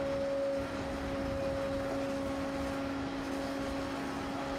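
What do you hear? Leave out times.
Tracked launch-and-recovery tractor of a Shannon-class lifeboat running steadily, with a constant two-note whine over a hiss that fits a hose spraying water onto the carriage tracks.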